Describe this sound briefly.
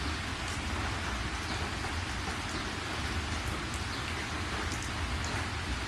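Heavy rain pouring down steadily, with scattered faint taps of drops landing close by.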